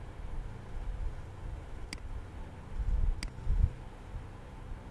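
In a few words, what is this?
mouse click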